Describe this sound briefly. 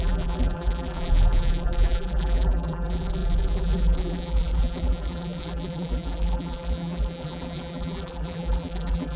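Daihatsu Xenia's engine running as the car drives slowly through knee-deep floodwater.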